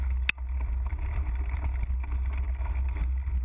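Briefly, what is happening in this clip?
Mountain bike rolling over a dirt singletrack trail: a steady low rumble with continuous rattling from the bike and scattered sharp knocks over bumps.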